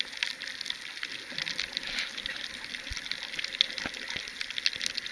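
Underwater sound picked up by a submerged camera: a continuous crackle of many small, irregular clicks over a steady hiss.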